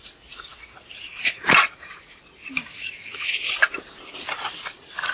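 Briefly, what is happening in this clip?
Dry sticks and brushwood snapping and rustling as they are broken by hand and piled for a fire.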